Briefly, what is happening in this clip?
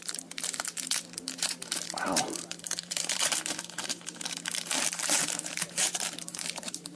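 Clear plastic wrapper of a football trading-card pack crinkling in dense, irregular crackles as it is handled and pulled open by hand, over a faint steady low hum.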